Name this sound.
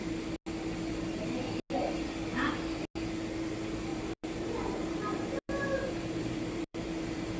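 room hum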